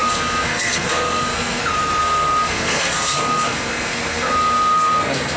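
Caterpillar 319D LN excavator's travel alarm beeping as the machine tracks: a steady half-second tone about once a second, over the diesel engine running, with a few knocks.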